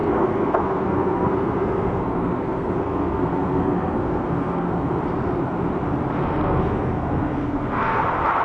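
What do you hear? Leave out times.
Steady rumble of a ship working through a storm, heard from inside the bridge: wind and sea noise with a low machinery hum.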